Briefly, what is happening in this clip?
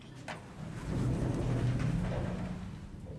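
A click as a floor button is pressed in a 2009 Schindler 5400 traction elevator.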